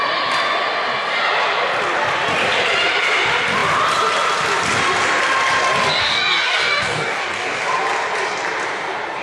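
Many high-pitched girls' voices shouting and calling out at once during a volleyball rally, with a few sharp thuds of the ball being hit.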